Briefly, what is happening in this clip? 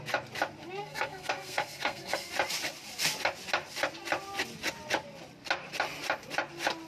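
Kitchen knife shredding a head of cabbage on a wooden cutting board.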